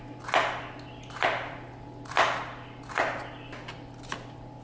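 Kitchen knife chopping bitter melon on a plastic cutting board: a sharp chop about once a second, the last two fainter.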